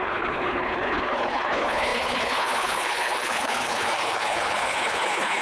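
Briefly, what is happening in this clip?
Military helicopter flying low and passing overhead: steady rotor and engine noise with a high turbine whine that falls slowly in pitch as it goes by.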